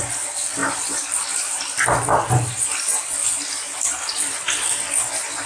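Onion-tomato masala with whole spices and green chillies frying in oil in a wok: a steady sizzle with fine crackling and bubbling, and a few louder pops, a cluster of them a little over one and a half seconds in.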